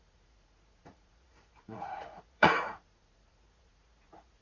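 A man clears his throat, then gives one sharp cough about two and a half seconds in.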